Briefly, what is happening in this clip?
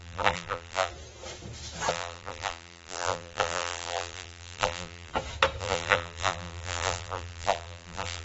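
Wooden spatula scraping and stirring dry, crumbly gram flour and ghee against a non-stick kadhai in quick, irregular strokes: besan being roasted slowly for laddu.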